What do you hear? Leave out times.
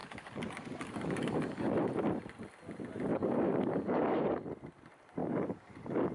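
Strong wind buffeting the microphone in irregular gusts, with short lulls between them.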